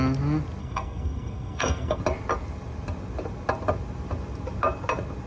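LS engine camshaft being slid by hand through the block's cam bearings: scattered sharp metal clicks and taps as it is worked in, the loudest about one and a half seconds in and again about four and a half seconds in.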